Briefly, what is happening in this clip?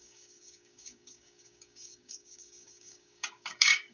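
Paper towel rubbed firmly over a freshly dye-stained wooden revolver grip panel, a faint dry scuffing, over a steady low hum.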